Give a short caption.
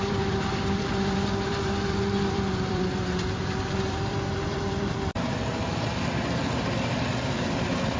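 Claas Jaguar 970 self-propelled forage harvester running under load as it chops standing corn for silage: a steady heavy engine rumble with a steady pitched whine on top.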